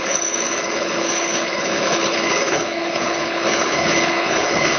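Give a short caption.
Electric hand mixer running steadily, its beaters whisking egg whites in a bowl as they reach firm peaks.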